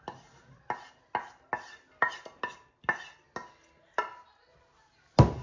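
A wooden spoon knocking against a dish about ten times, roughly twice a second, each knock ringing briefly, as chopped onion and cilantro are scraped off into a stone molcajete. Near the end comes one heavier double thump.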